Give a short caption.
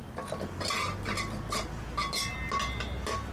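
Metal spatula clinking and scraping in a dry wok on a wood-fired stove.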